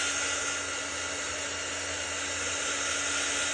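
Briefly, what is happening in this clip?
Handheld electric heat gun running steadily, a rush of blown air with a low hum and a faint whine, passed over wet epoxy resin to pop surface bubbles.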